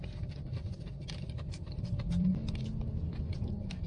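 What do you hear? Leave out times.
Close-miked eating sounds of crispy fried fast food: crunchy bites and chewing, heard as many scattered sharp clicks over a steady low hum.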